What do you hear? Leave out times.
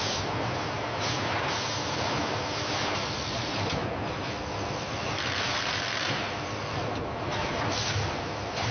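Assembly-line machinery running steadily, with repeated sharp hisses of compressed air being released.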